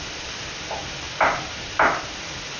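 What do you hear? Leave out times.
Metal cooking utensil knocking against a frying pan as fish is turned: a few light, scattered knocks.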